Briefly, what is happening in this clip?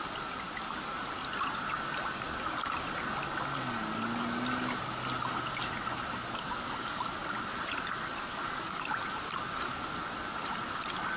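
Shallow water rippling and lapping against a camera held at the surface, with small trickles and scattered light ticks of water.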